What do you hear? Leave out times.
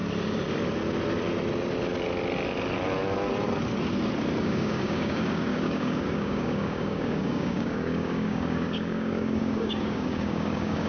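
Heavy diesel engine running steadily under load.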